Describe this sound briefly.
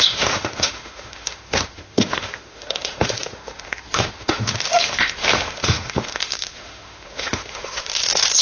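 Jelly cube slime, glitter glue slime packed with foam magic-eraser cubes, being squeezed and kneaded by hand, giving irregular crunchy crackles.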